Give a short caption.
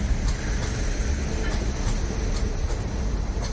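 Open-top freight wagons of an MRS freight train rolling past close by: a heavy steady rumble with sharp, irregular clacks as the wheels cross rail joints.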